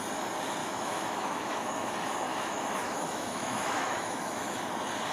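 Gas torch flame burning steadily as it heats a copper backplate, bringing the copper up to temperature for hard solder to flow.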